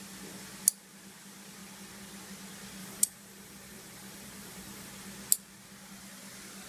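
Songle SLA-05VDC-SL-A 30 A 5 V relays switching, three sharp single clicks a little over two seconds apart, each one a relay being toggled on or off from the phone app. A faint steady hum lies underneath.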